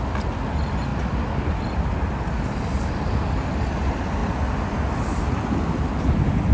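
Road traffic at a busy city intersection: cars and taxis driving past, a steady wash of engine and tyre noise. A louder low rumble comes just before the end.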